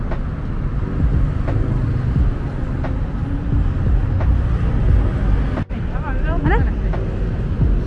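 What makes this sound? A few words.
traffic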